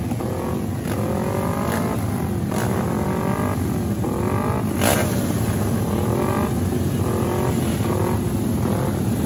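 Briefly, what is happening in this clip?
Several modified motorcycle engines with aftermarket racing exhausts being revved, overlapping, their pitch repeatedly jumping up and falling back.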